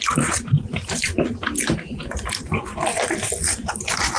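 A person biting and chewing a mouthful of Subway sub with lettuce close to the microphone: faint, irregular wet clicks and soft crunches.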